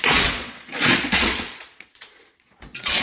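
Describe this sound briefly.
Clear protective plastic film being peeled off a stainless steel refrigerator door, crinkling in several noisy bursts with short pauses between them.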